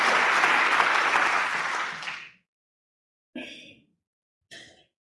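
Audience applauding in a snooker arena, dying away about two and a half seconds in, followed by two brief faint sounds about a second apart.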